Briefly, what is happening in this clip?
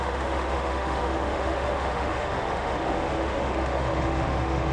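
JR Shikoku 2000 series diesel multiple unit standing at a platform, its diesel engines idling with a steady low hum.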